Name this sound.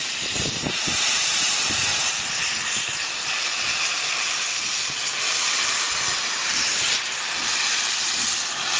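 steam locomotive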